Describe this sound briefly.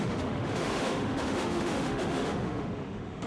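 Explosive demolition of reinforced-concrete hotel towers. A heavy rumble of the collapse is broken by several sharp cracks of the charges.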